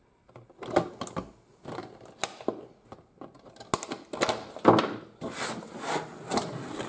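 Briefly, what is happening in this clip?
Side cutters snipping plastic zip ties, a scattered series of sharp clicks and snaps, with cardboard packaging rustling.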